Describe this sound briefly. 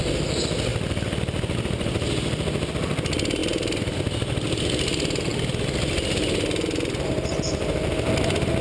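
Go-kart engine running steadily as the kart drives round the track, a dense engine drone that holds fairly even throughout.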